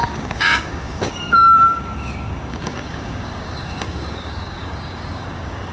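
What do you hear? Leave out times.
Tui singing.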